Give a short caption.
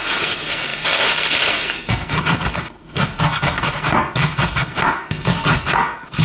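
Kitchen knife chopping on a cutting board.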